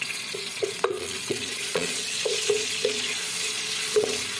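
Sliced onions sizzling in hot oil in a pot while a wooden spatula stirs them, knocking against the pot about twice a second, each knock with a short ring.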